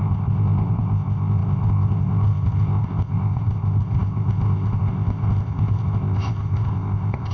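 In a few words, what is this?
bicycle ride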